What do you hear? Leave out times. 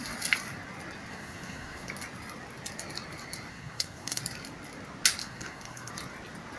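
Small wood campfire crackling faintly: sparse, irregular sharp pops and ticks over a soft hiss.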